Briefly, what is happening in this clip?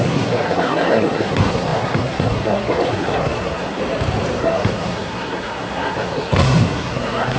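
Volleyballs being hit hard in warm-up on an indoor court.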